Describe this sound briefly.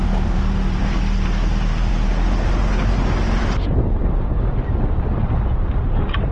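Low rumble of an SUV driving on a rough dirt road, with wind buffeting the microphone.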